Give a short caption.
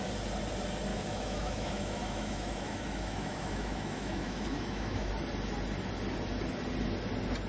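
Steam tank locomotive 75 1118 standing with steam hissing steadily.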